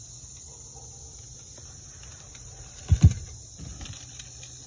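Steady high chirring of crickets, with two loud low thumps about three seconds in and a few softer knocks just after.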